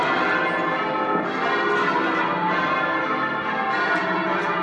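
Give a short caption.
Ring of full-circle church bells, rung by rope from the ringing chamber in rounds: a steady, unbroken succession of overlapping bell strikes at different pitches.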